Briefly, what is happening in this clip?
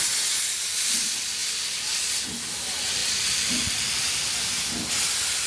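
Steam locomotive pulling away, with a loud hiss of steam from its open cylinder cocks over slow exhaust chuffs that gradually quicken.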